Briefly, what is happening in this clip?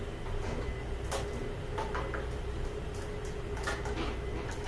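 Light scattered clicks and taps of a 3D-printed plastic hive entrance and corrugated plastic tubing being handled and pushed together.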